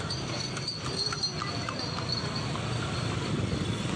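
Hooves of a horse pulling a carriage clopping on asphalt, a run of clops in the first half, over steady street traffic with motorbikes.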